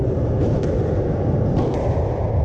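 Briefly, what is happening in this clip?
Squash rally.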